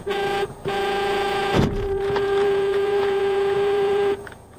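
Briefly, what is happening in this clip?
Car horn: a short toot.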